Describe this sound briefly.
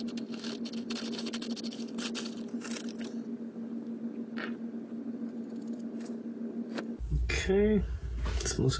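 Wax paper crinkling and rustling as silver filing dust is worked off it into a plastic pill bottle.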